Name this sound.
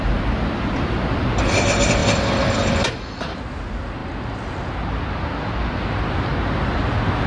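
diesel locomotive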